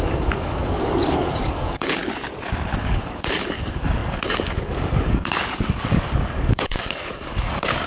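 Shotguns firing some way off, about eight single shots spread over the seconds, with a quick double shot about six and a half seconds in.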